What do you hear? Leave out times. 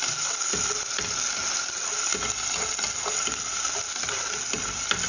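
Chopped aromatics frying in hot oil in an enamel pot: a steady sizzle, with a spatula stirring and now and then clicking against the pot.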